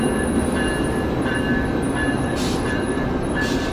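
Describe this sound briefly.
Siemens Venture passenger cars rolling slowly past, a steady rumble of steel wheels on the rails.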